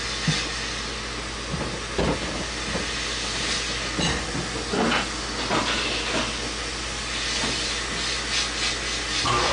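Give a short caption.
Scattered metallic clicks and knocks as a drill bit in its chuck is handled and set into the bench drill bit sharpener.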